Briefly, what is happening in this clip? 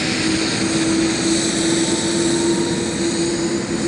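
Robinson R66 helicopter's Rolls-Royce RR300 turboshaft running with the rotor turning just after start-up. A steady turbine whine rises slowly in pitch over the rotor and airflow noise.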